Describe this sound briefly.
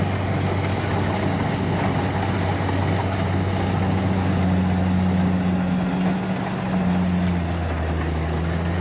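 Kubota DC-70 Plus rice combine harvester working in the crop: its diesel engine runs steadily over the clatter of the cutting and threshing gear.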